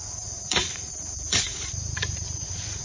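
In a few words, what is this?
wood chopping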